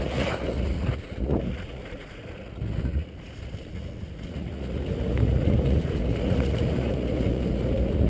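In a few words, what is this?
wind noise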